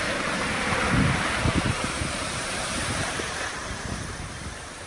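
Small waves washing in over the sand at the water's edge, the wash swelling about a second in, with wind gusting on the microphone.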